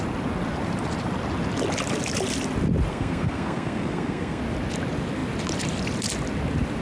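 Wind rumbling on the microphone, with light water splashing and a few small clicks, and one short low thump about two and a half seconds in.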